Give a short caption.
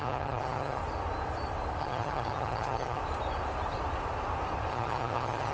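BR Class 33 diesel locomotive idling at a distance, its Sulzer eight-cylinder engine a steady low rumble, with a few faint bird chirps.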